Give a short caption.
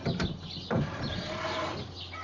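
Small birds chirping continuously in the background.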